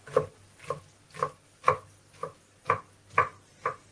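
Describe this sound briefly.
Kitchen knife chopping green peppers on a wooden cutting board.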